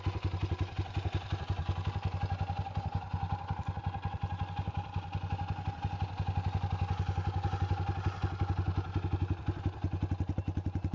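A 2005 Honda CRF230F's air-cooled single-cylinder four-stroke engine idling steadily through an aftermarket BBR exhaust, an even, rapid train of exhaust pulses.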